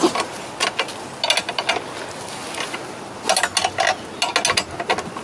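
Several short runs of rapid metallic clicking as the clamp bolts holding a chainsaw on a vertical chainsaw mill bracket are tightened by hand.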